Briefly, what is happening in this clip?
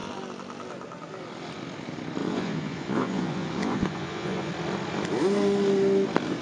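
Small mini dirt bike engines. First one rides off with its pitch rising and falling.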